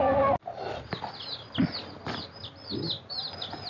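A chicken gives a short call, then the sound breaks off abruptly. After the break comes a rapid run of short, high, falling chirps from small birds, several a second.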